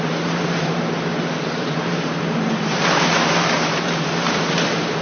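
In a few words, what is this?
paper costume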